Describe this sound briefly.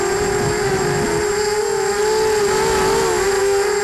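Electric motors of an FPV model aircraft whining steadily as heard by its onboard camera, the pitch dipping and climbing back a little several times as the throttle changes, over rough rushing air.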